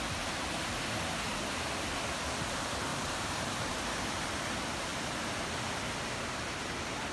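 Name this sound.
stream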